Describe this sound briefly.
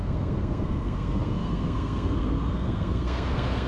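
BMW R1200GS Adventure's boxer-twin engine running at road speed, with heavy wind buffeting on the microphone.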